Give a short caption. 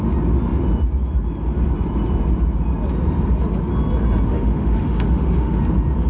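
Steady low rumble in the cabin of a Boeing 737-800 rolling along the runway and taxiway after landing.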